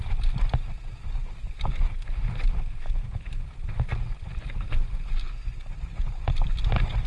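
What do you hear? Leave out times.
Mountain bike riding down a rough dirt singletrack: a constant low rumble with many sharp clicks, knocks and rattles as the tyres run over rocks and roots.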